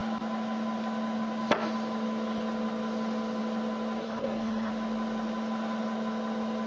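Vertical milling machine running steadily with a 5 mm carbide end mill in the spindle, a constant hum. A single sharp knock sounds about two seconds in.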